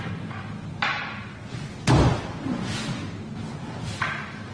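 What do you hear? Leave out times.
Wooden practice swords (bokken) striking each other in a paired kata.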